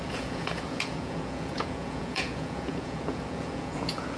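Sparse small clicks and taps from small plastic toys and packaging being handled on a table, over a faint steady low hum.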